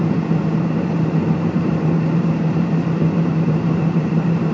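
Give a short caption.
Cessna Citation X cabin noise while taxiing: its rear-mounted Rolls-Royce AE3007 turbofans running at low taxi power, a steady drone with a strong low hum.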